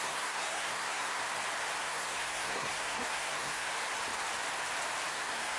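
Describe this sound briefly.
Torrential rain falling on the street and pavement: a dense, steady hiss of downpour.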